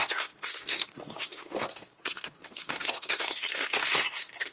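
Clear plastic packaging bag crinkling and crackling in irregular bursts as hands grip and work it open.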